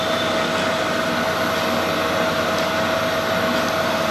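Steady background room noise: an even hiss with a faint steady tone under it, unchanging throughout.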